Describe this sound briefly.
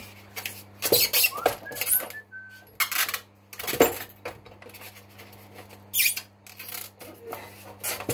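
Metal tools and parts being handled on a workbench: irregular clinks, knocks and clatters.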